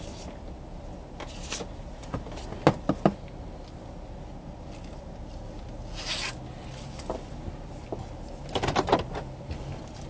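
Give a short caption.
Scattered sharp clicks and light rattles, in small clusters and single knocks, over a low steady hum, heard from inside a parked vehicle's cab.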